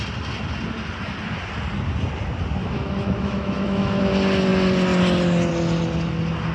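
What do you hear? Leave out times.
Freight train cars rolling past: a steady rumble and rush of wheels on rail.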